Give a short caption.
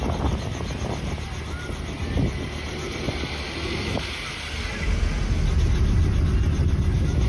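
Small helicopter running on the ground.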